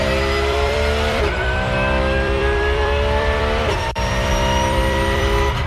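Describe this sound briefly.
Porsche 911 GT3 R race car's naturally aspirated 4.0-litre flat-six, heard from inside the cockpit.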